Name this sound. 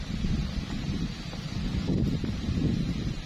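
wind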